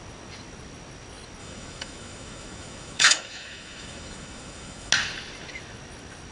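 A shotgun fired twice at flying doves, about two seconds apart. Each shot is a sharp report followed by a short trailing echo.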